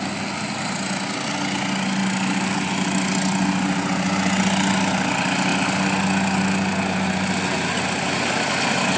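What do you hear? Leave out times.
Riding lawn tractor towing an engine-powered leaf-vacuum cart, running steadily: a constant engine hum under a broad rushing noise, growing louder as the machine comes close.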